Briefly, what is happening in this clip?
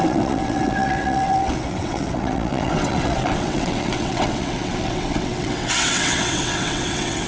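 Pacific Electric electric streetcar rolling slowly on the rails, with a steady low rumble.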